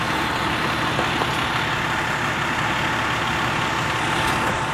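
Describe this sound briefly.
Fire engines driving past close by, their engines and tyres making a steady loud noise.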